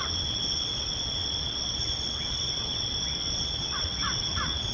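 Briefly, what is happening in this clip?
Outdoor wildlife ambience: a steady high-pitched shrill drone, one strand of it pulsing.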